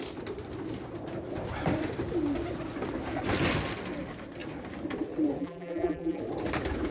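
Several pigeons cooing, their calls overlapping. A brief burst of noise comes about three seconds in.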